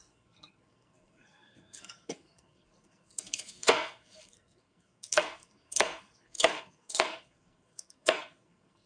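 Kitchen knife chopping celery on a cutting board: a string of about six sharp chops in the second half, irregularly spaced, the loudest a little after three and a half seconds in, with a few fainter knocks before them.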